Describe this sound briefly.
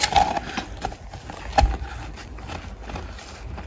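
A Pomeranian chewing and tearing at an empty cardboard kitchen-roll tube.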